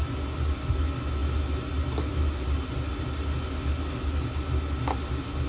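Garage heater running with a steady low rumble, with two faint light clicks about two and five seconds in from handling the new paper oil filter element.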